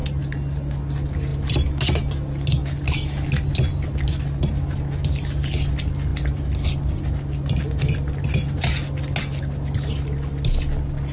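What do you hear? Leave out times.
Forks clinking and scraping on stainless steel plates while noodles are eaten, in scattered clusters of sharp clicks, with chewing between them over a steady low hum.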